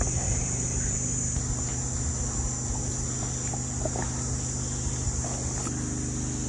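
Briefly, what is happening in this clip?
Steady high-pitched chorus of insects, continuous without a break, over a faint low steady hum.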